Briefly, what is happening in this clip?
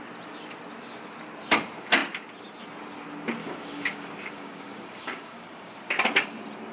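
Scattered sharp knocks and clunks from a Jeep Wrangler's doors and body as boys move in and around it.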